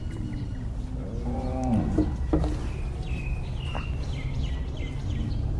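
A cow moos once about one and a half seconds in, a short call that drops in pitch at the end. Small birds chirp a few times just after it, over a steady low hum.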